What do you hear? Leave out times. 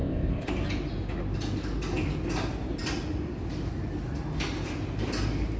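Candles being set into metal votive racks.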